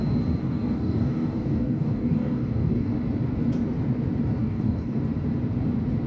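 AKSM-321 trolleybus running along the street, heard from inside the passenger cabin: a steady low rumble, with a faint high whine that fades out about one and a half seconds in.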